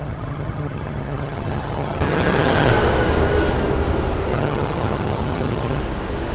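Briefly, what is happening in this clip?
Steady road traffic noise, a low rumble that runs through the whole stretch.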